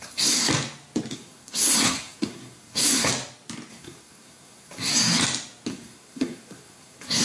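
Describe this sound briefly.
Scoring knife drawn along a ruler across .025-inch aluminum sheet.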